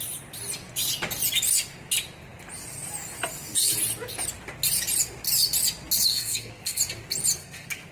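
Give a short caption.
Baby macaque squealing.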